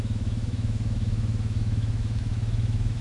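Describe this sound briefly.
A motor running steadily with a low, even drone and a fast regular pulse.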